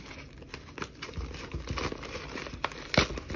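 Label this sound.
paper bag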